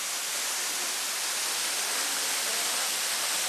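Waterfall pouring into a rock pool: a steady rushing of falling water, a little louder after about a second.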